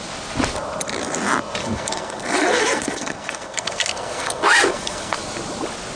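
Fishing gear being set up by hand: clicks, knocks and scrapes as a metal rod holder frame is handled and fitted, with rustling and a few short squeaks, the loudest just before four and a half seconds in.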